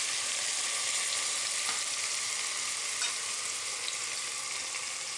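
Lamb pieces sizzling steadily in hot oil, their water cooked off and the meat starting to brown, with a few faint clicks.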